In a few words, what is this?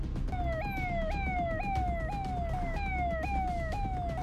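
siren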